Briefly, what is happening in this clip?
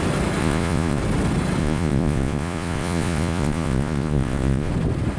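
Wind buffeting the microphone over the steady rumble of a moving vehicle on the road.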